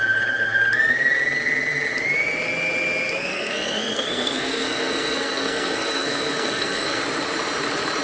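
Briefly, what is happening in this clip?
Electric stand mixer with a wire whisk beating eggs.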